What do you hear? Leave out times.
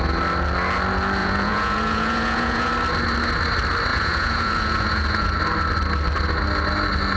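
Car engine heard from onboard while lapping a racetrack, its pitch climbing under acceleration and falling back at gear changes and lifts for corners, several times over. Heavy wind rumble on the microphone underneath.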